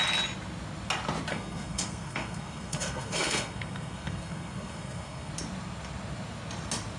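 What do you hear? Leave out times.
Metal kitchen tongs clattering and clinking against a metal roasting tin on a gas hob while roast potatoes are picked out.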